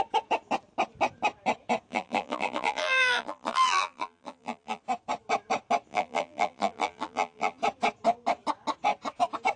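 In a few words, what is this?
chicken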